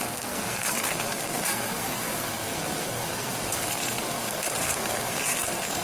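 Several short crackling rustles from a gloved hand handling a plastic bottle over a paper-filtered funnel, over a steady hiss.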